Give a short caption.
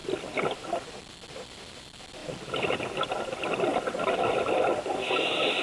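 Scuba diver breathing out through a regulator underwater.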